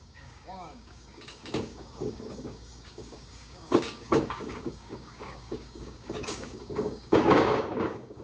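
Wrestlers' bodies hitting a portable wrestling ring's mat: a few sharp knocks, then the loudest, longer crash of a body landing near the end.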